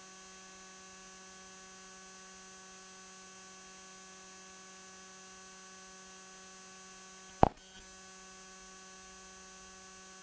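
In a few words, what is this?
electrical hum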